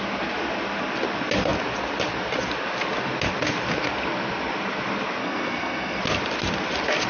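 Plastic VHS tape cases being handled: three clusters of sharp clacks and knocks, with a short rustle near the end, over a steady hiss.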